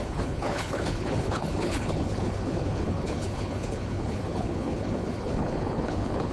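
Passenger train coach running along the track, heard from right beside the coach side: a steady rumble of wheels on rails with irregular clicks and rattles from the rail joints.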